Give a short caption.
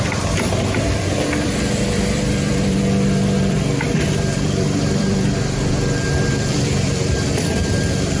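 Lawn mower's small engine running steadily out of sight, with a few sharp clicks.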